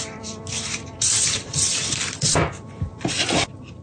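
Glossy photo-strip cards being gathered up on a wooden tabletop and slid into a paper sleeve: short brushing and scraping of card against card and paper, with a sharp tap about two and a half seconds in.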